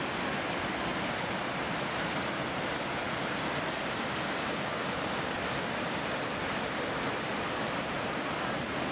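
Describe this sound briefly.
Dettifoss waterfall, a very large volume of water plunging over the falls, heard close up as a loud, steady, unbroken rush.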